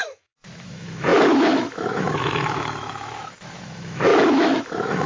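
A big cat roaring twice, the first loud roar about a second in and the second three seconds later, each trailing off more quietly.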